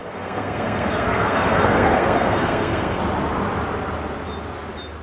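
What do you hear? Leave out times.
A road vehicle passes by.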